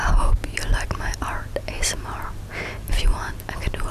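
A woman whispering softly and close to the microphone, with small sharp clicks between the phrases.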